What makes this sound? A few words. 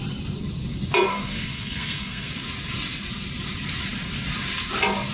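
frying food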